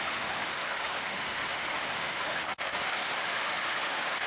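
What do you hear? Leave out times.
Heavy rain falling in a steady hiss.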